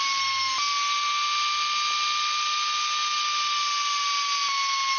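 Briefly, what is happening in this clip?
Electric mini grinder with a cut-off disc running at a steady high whine, with a hiss, as it cuts through metal wire.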